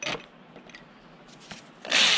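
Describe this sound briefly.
Corded electric hand drill boring a hole through the steel square tubing of a sawmill log stop.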